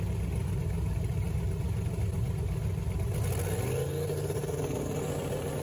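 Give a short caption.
Twin-turbo Camaro drag car's engine at full throttle on a drag pass, its pitch climbing and stepping up through the gears, with abrupt jumps in sound where takes from different spots are spliced together.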